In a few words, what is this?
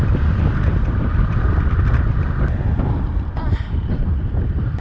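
wind noise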